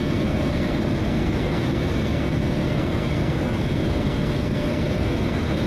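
Steady low rumble of jet aircraft noise with a faint steady whine above it, unbroken and even in level.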